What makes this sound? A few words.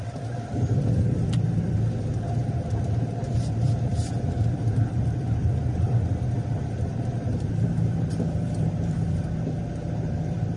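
car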